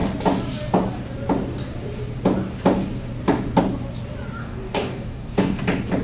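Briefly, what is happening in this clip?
A run of about fifteen sharp knocks or taps at uneven spacing, each ringing briefly, over a steady low room hum.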